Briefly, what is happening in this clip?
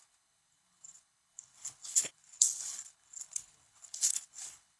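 Slime mixed with polystyrene foam beads being kneaded and squeezed by hand, giving a run of irregular crackles and pops.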